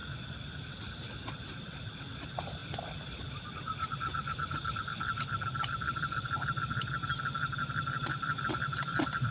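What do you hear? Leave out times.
Night chorus of insects and frogs.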